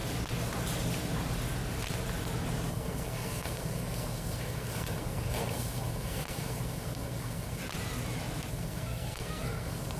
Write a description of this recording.
The wind and the sound of plastic sheeting, Kitchen sounds, Zoom H6